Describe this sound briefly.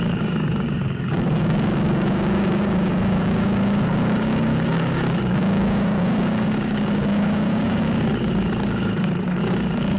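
Honda CRF250L's single-cylinder four-stroke engine running under way, its pitch rising and falling with the throttle.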